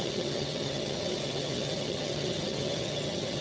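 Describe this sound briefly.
Power-tool motor whining steadily over a noisy hiss.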